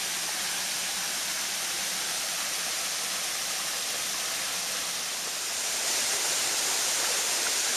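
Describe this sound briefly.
Waterfall.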